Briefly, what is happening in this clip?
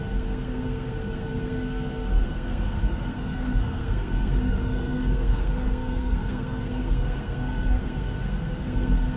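Cabin noise inside a Boeing 737-700 on the ground.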